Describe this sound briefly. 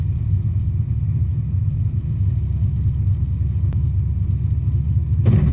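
Nissan S13 drift car's 7.0-litre LS7 V8 rumbling at low revs.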